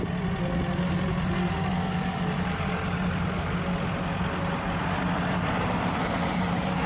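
An engine running steadily at a constant, low hum.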